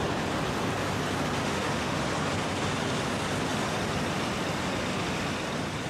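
Steady city street traffic noise with no distinct events, fading down near the end.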